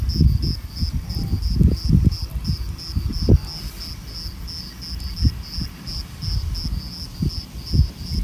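An insect chirping in a steady rhythm of short, high chirps, about three to four a second, with irregular low gusts of wind buffeting the microphone.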